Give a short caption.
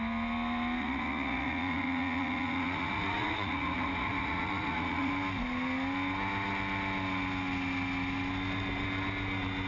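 Racing sportbike engine running at high revs, heard onboard at race speed with rushing noise.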